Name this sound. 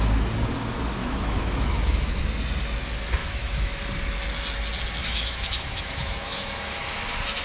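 engine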